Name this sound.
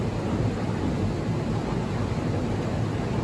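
rushing water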